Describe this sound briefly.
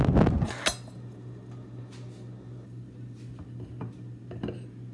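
Handling noise from a phone camera being moved and set in place.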